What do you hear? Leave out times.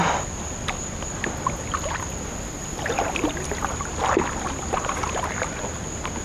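Kayak being paddled: the paddle splashes in the water, with scattered knocks and clatter against the plastic hull.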